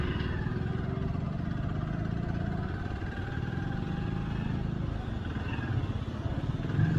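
Hero Xpulse 200's single-cylinder engine running steadily at low speed in a low gear as the motorcycle rides over a rough gravel track, picking up a little speed.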